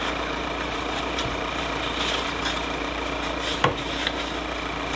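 A vehicle engine idling steadily as a low hum, with a few light clicks and one sharper knock about three and a half seconds in.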